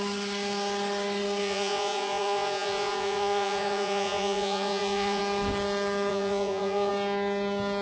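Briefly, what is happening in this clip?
A ship's horn sounding one long, steady, deep blast throughout while the hull slides down launching airbags into the water.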